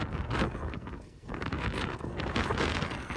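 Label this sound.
wind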